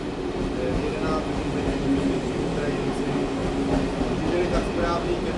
Restaurant at the railway station Bubeneč
When you get off from the train in the railway station in Bubeneč, you have to pass around classic Nádražka pub with small garden. It is very popular not only for passengers waiting for the train because of very small prices. Pubs called Nádražka like this one, became certain local colour of small railway station in all over the Prague. Passenger and goods trains constantly passing around, create forced pauses in never ending conversations of local barflies. Just innkeeper never calm down.